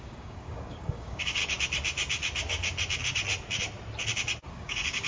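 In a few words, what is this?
magpie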